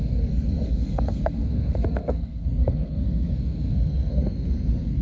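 Cabin noise in an Airbus A320, heard from a window seat over the wing while the jet is on the ground: the engines and airframe give a steady low rumble, with a faint thin high whine above it.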